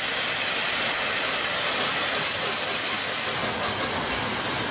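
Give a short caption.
Peppercorn A1 Pacific steam locomotive Tornado: a loud, steady hiss of steam.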